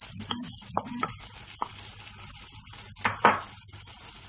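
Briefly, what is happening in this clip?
Beaten eggs sizzling as they set in a hot frying pan over sautéed mushrooms and peppers. A wooden spatula knocks and scrapes at the pan now and then.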